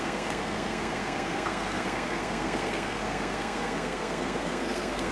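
Baby hedgehogs lapping and slurping milk from a plastic dish: a steady, dense, wet crackle of many small licks, with a faint steady hum underneath.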